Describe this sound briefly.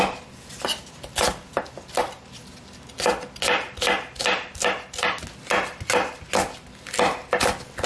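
A chef's knife dicing bell pepper on an end-grain wooden cutting board.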